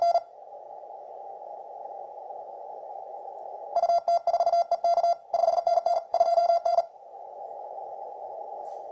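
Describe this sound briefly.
Shortwave receiver audio from a FlexRadio FLEX-1500 in CW mode with a narrow filter: a steady hiss of band noise, which is urban electrical interference picked up by a vertical antenna. Morse code signals key in and out over the hiss several times as the radio is tuned across the 20-metre CW band.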